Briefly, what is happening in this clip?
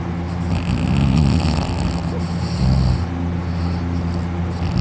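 An exhausted man sleeping on his back with his mouth open, snoring loudly.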